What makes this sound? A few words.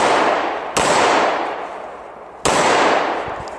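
pistol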